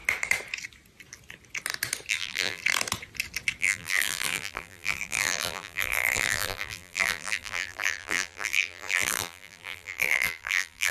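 Crunchy food being chewed and bitten, in irregular bursts of short crackling crunches with brief pauses between them.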